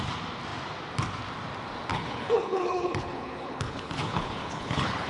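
Basketballs bouncing on a hardwood gym floor: separate single bounces roughly a second apart.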